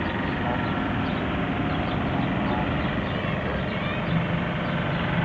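Steady outdoor traffic rumble, joined about four seconds in by a low, even engine hum, with faint high chirps scattered through.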